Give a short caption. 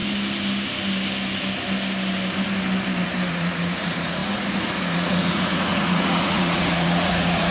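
Turbocharged super/pro stock diesel pulling tractor launching and pulling the sled.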